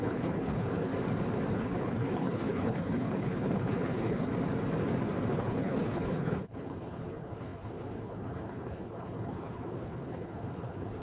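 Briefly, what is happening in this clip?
Steady running noise of a moving vehicle.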